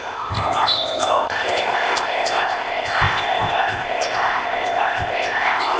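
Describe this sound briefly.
A basketball bouncing now and then on the court floor amid players' and spectators' voices calling out, echoing in a large hall.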